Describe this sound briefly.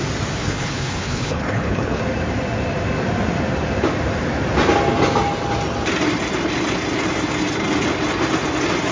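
Steel rolling mill running: loud, steady machinery noise with clattering as hot steel bars travel along the roller line and through the roll stands.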